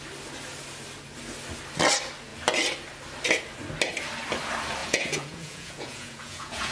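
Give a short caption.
Metal ladle scraping and clanking against a pan, several sharp strokes over a steady frying sizzle, as stir-fried beef and kale are scooped out and served.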